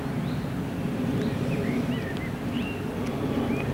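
Small birds calling in short, quick chirps, several a second, over a steady low rumble.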